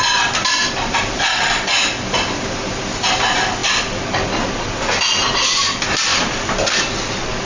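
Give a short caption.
Busy restaurant kitchen during service: a steady hum of kitchen ventilation under repeated clinks and clatters of plates, pans and metal utensils, with stretches of hiss.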